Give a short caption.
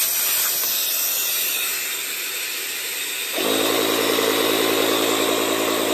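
Clicks and knocks of the pump's hose being fitted.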